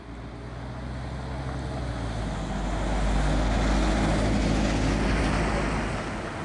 Soundscapes > Urban
Bus driving by recorded on an iPhone in an urban area.Bus driving by recorded on an iPhone in an urban area.